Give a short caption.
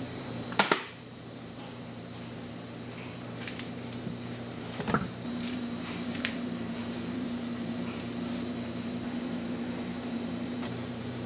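Sharp knocks and clatters of tools on a hard work surface during peanut candy making.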